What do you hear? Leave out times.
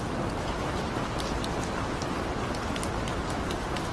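Steady rain: an even hiss of falling rain with many small, sharp drop ticks scattered through it.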